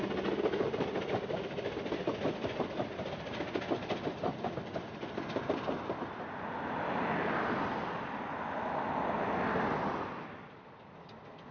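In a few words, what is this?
steam train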